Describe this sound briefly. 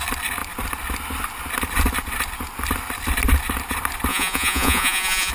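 Mountain bike riding over a bumpy dirt track: tyres on dirt, the bike rattling and knocking over bumps, and wind rumbling on the microphone.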